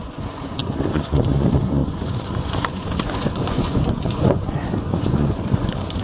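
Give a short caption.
Wind buffeting the microphone over the rumble and crunch of knobby tyres rolling fast on a gravel trail, from a Giant Anthem 2 27.5 cross-country mountain bike, with scattered sharp clicks and rattles.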